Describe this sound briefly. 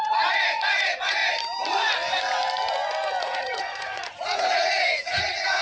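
A squad of men shouting together in unison during a group drill.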